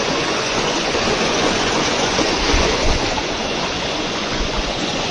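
Small mountain stream flowing: a steady, even rush of water.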